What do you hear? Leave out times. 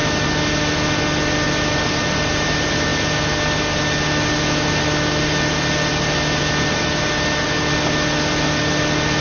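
Steady electrical hum under an even hiss.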